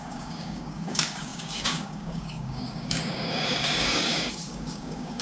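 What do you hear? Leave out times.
Small bonsai scissors snipping leaves off a lemon tree one at a time, leaving a bit of leaf stalk.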